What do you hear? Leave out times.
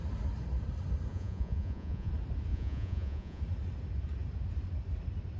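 Freight train's last cars rolling past and moving away.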